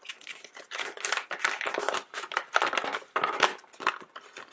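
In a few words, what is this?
paper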